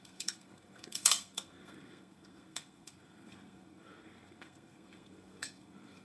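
King crab leg shell cracked and snapped apart by hand: a few sharp cracks, the loudest about a second in and one more near the end.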